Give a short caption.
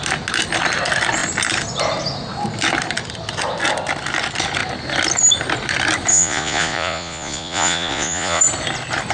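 Small hand-crank spice mill grinding whole spice seeds.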